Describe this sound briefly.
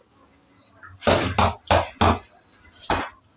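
Boxing-gloved punches landing on a hanging punching bag.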